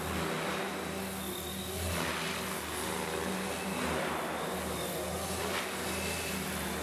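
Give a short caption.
MSH Protos 500 electric radio-controlled helicopter in flight.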